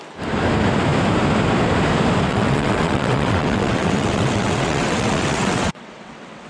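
River rapids rushing: a loud, steady wash of whitewater that starts about half a second in and cuts off suddenly about six seconds in, leaving a much fainter steady hiss.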